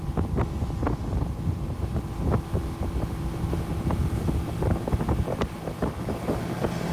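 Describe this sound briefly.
Motorboat engine running steadily at towing speed, a continuous hum with several held tones, with wind buffeting the microphone.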